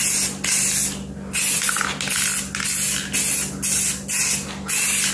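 Aerosol spray can of matte black paint hissing in short bursts, about two a second, laying a light first coat on metal mini bike rims.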